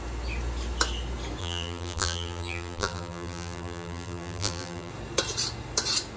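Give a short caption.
Metal utensils clanking and scraping against a wok during stir-frying: about seven sharp, irregular clanks with short ringing, over a low rumble.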